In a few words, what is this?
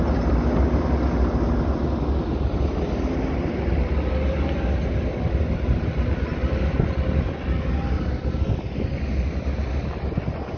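excavator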